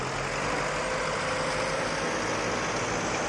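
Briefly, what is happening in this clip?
Farm tractor's diesel engine running steadily while it pulls a loaded forage wagon.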